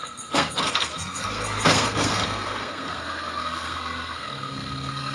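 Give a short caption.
Diesel engine of an Eicher tipper truck running steadily, its note shifting a few times as it works and pulls away.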